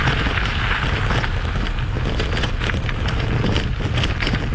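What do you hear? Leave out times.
Wind buffeting the microphone of a camera riding along a gravel track: a steady heavy rumble, with a scattered crackle of tyres on the gravel.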